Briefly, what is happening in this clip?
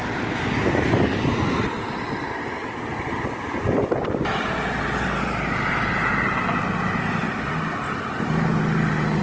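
Heavy diesel trucks and cars passing on a highway.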